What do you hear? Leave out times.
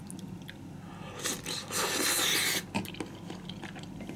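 A person eating hot pot close to the microphone: chewing sounds.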